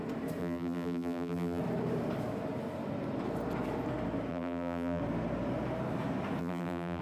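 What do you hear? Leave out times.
Mercedes-Benz Citaro bus's OM 457 hLA six-cylinder diesel engine idling steadily while the bus stands at a stop, heard from behind the rear engine bay.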